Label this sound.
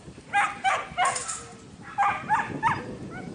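dog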